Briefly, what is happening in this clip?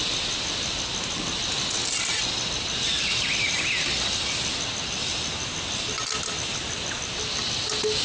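A steady high hum of forest insects, with a few light metallic clicks and knocks from a camping pot set being unpacked and set down.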